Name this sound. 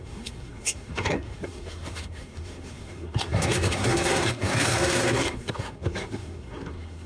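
sewing machine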